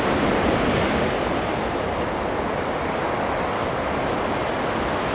長濱村, Changbin Township - Thunder and the waves
At the seaside, Sound of the waves, Thunder, Very hot weather
Zoom H2n MS+ XY
Taitung County, Taiwan, 8 September, ~13:00